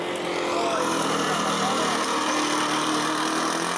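Formula Student race car's combustion engine revving hard as the car accelerates through a cone course. The pitch climbs over the first second, then holds high and loud.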